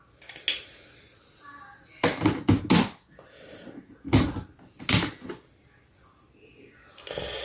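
Colored pencils and coloring things being handled on a wooden table: a rustle at the start, a quick cluster of sharp clicks about two seconds in, two light knocks a little later, and soft rustling near the end.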